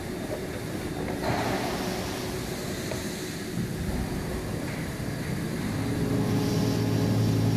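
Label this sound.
machinery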